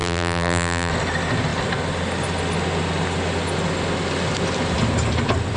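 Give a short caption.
Diesel engine of a Takeuchi compact earthmoving machine running steadily under work. The engine note swells several times, with a few sharp knocks.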